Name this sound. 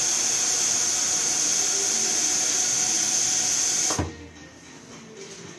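running tap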